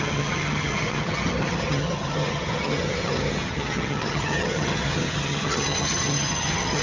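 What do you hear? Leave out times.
Empty freight container flatcars rolling slowly over yard tracks: a steady rumble of wheels on rail.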